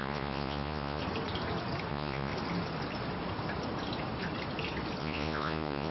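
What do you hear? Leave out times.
Steady, even background noise with a few faint ticks scattered through it.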